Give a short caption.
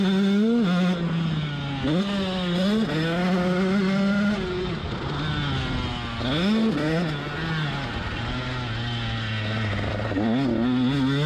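KTM SX 125 single-cylinder two-stroke motocross engine revving hard, its pitch climbing and dropping again and again as the throttle is opened and shut around the track.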